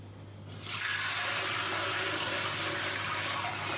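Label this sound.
pouring water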